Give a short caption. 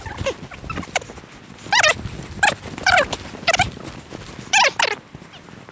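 A person's short, strained vocal sounds, whines and grunts of effort, about seven in all, while struggling through deep powder snow, with a few sharp clicks and snaps early on.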